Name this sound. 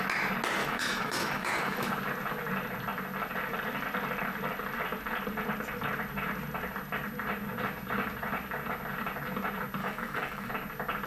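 applause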